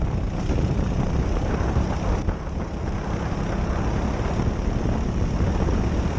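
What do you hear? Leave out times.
Twin Honda engines of a Prokart racing kart running hard at racing speed, heard close up from the kart itself.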